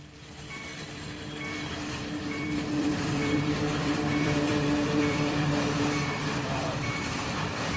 encountering another cargo train. this time a longer unit. rumbling just in front of the mics. trains pass through here almost every 15 minutes or so. day and night.
Poznan, Poland, 25 May 2014